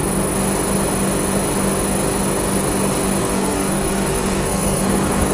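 Steady hiss with a low, even hum and no distinct events: room tone and recording noise.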